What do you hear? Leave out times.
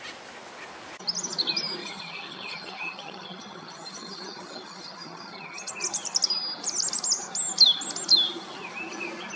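Black woodpecker nestlings begging from the nest hole.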